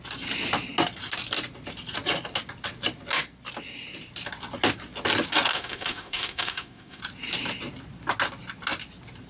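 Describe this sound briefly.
Irregular small clicks, taps and brief scraping of plastic and metal parts being handled inside a partly disassembled Dell Studio 1535 laptop, as connectors and panels are worked loose.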